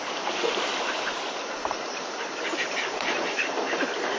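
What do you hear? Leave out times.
Outdoor ambience at a bird reserve.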